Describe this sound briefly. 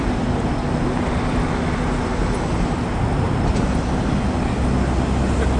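Steady city traffic rumble with a constant low engine hum running under it.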